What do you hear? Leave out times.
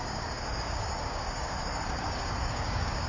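Evening chorus of crickets and other insects: a steady, unbroken high-pitched trilling.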